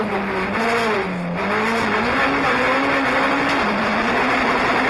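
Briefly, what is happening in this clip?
Rally car engine heard from inside the cabin, running hard at high revs. The pitch dips briefly and recovers several times as the driver lifts off and changes gear, over steady tyre and road noise.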